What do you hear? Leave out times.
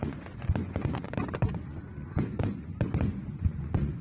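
Aerial fireworks bursting in quick succession.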